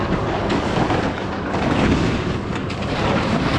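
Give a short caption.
A heavy machine's engine runs steadily while scrap metal clatters and bangs.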